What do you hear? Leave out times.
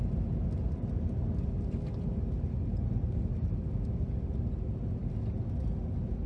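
Cabin noise of an Airbus A321-231 landing, heard from a seat behind the wing: a steady roar of the IAE V2500 engines and rushing air.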